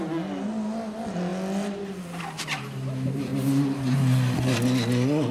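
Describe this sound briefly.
Racing car engines at high revs.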